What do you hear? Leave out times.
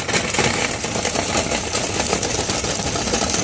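Motor-driven meat grinder running with its pulley wheel spinning, a steady whirring rattle as it crushes small candy balls into powder.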